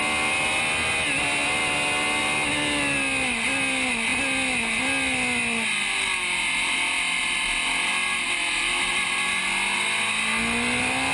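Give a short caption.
Historic open-wheel Grand Prix car's engine heard from onboard at racing speed.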